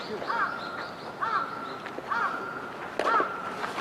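A bird calling over and over, four short arched calls about a second apart. A single sharp crack comes about three seconds in and is the loudest sound.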